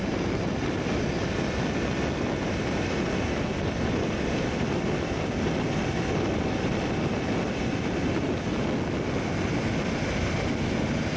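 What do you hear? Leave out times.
Motorcycle under way at a steady pace: engine drone mixed with a constant rush of wind and road noise.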